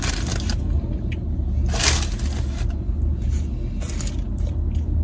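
Paper burger wrapper rustling and crinkling in short bursts as the sliders and pickle slices are handled, the loudest about one and a half seconds in, over a steady low hum in the car cabin.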